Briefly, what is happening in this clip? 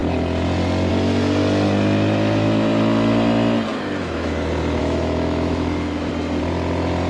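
Honda Monkey's single-cylinder four-stroke engine under way.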